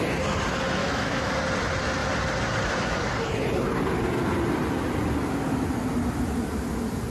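Car wash dryer blowers on a Washworld Razor gantry blowing air, a steady rushing noise that drops as the vehicle pulls out of the bay, swells briefly about halfway, then fades slowly.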